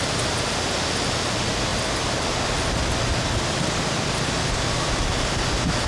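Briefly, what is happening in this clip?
Steady outdoor background of wind and rustling leaves, with a few faint ticks.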